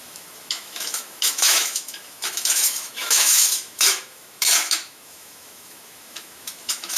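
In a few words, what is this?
metal clatter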